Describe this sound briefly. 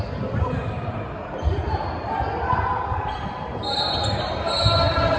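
Basketballs bouncing on a hardwood gym floor, with irregular dull thumps that echo in the hall, over a background of voices chatting.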